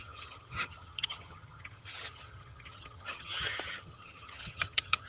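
Footsteps and brushing through tall grass and undergrowth, with irregular rustles and snaps, over a steady high drone of insects.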